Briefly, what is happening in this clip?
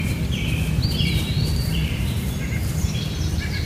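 Outdoor ambience of birds chirping and singing in many short, repeated calls, over a low, steady background rumble.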